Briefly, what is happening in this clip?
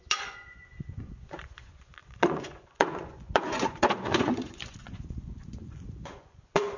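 Hammer blows knocking wooden formwork boards loose from a window opening, with the boards clattering down onto the concrete sill. A quick run of strikes opens, several of them ringing briefly.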